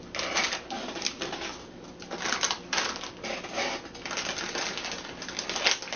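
Plastic packaging crinkling and rustling in irregular bursts as it is handled and unwrapped.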